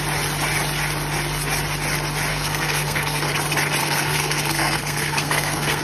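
Hot caramel of melted sugar and butter sizzling and bubbling in a pan as cold cream is poured in and stirred with a wooden spoon: a dense, steady crackle, over a steady low hum.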